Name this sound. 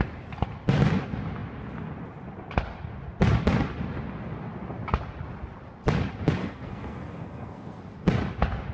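fireworks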